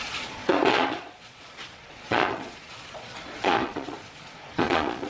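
Raw potato and carrot wedges dropped one handful at a time into a stainless steel roasting pan: four knocks on the bare metal, each with a short ring, about a second and a half apart.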